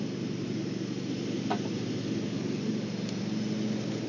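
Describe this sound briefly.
Lawn mower engine running steadily.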